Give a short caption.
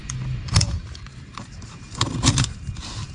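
Sharp metal clicks of locking pliers and bolt hardware while a bolt and nut are fastened on an Argo track cleat.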